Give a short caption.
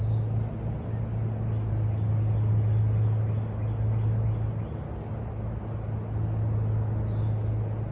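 Backyard ambience.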